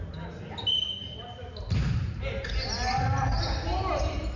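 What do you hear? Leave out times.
Volleyball being hit with scattered sharp slaps, mixed with players' voices calling out, all echoing in a large gymnasium.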